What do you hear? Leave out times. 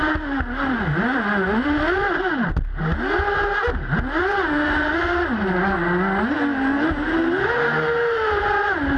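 Twin-engine RC boat's motors running under the onboard camera.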